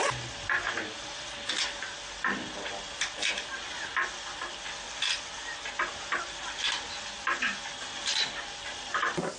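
Metal pistol cartridges, magazines and a handgun being handled and set down on a wooden table, giving irregular sharp clicks and knocks at roughly two a second.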